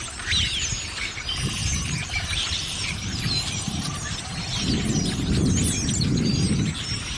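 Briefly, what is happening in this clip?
A large flock of blackbirds calling in a constant, dense chatter of many overlapping chirps, with wind buffeting the microphone in gusts.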